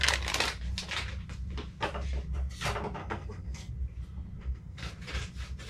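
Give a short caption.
Small parts and plastic packaging being handled on a workbench: irregular clicks and crinkling rustles.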